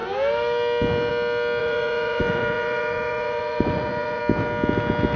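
Rotating-horn siren sounding a steady, multi-tone chord. Its pitch dips briefly just after the start, then settles and holds.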